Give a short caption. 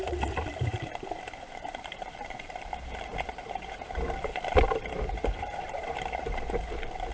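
Underwater sound picked up by a diver's camera: muffled water movement with low, irregular rumbling swells over a steady hum, and a few sharp clicks.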